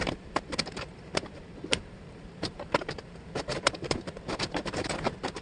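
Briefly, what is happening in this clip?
Small wooden jigsaw puzzle pieces clicking and clattering on a tabletop as hands pick them up, drop them and slide them about. It is a fast, irregular stream of light taps with short sliding scrapes.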